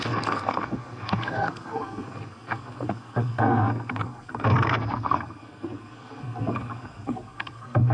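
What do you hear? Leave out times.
Sea water rushing and splashing around a kayak in surf.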